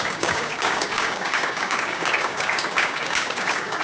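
Audience applauding: many people clapping at once, held steady.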